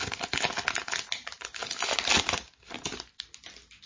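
Bowman Platinum trading-card pack wrapper crinkling as it is torn open and pulled off the cards. The crinkling is dense for about two and a half seconds, then thins to a few scattered crackles.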